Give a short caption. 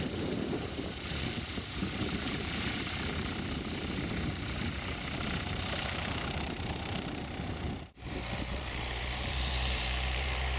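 Van's RV-4 kit plane's piston engine and propeller running at taxi power as it rolls past close by, the sound sweeping as it passes.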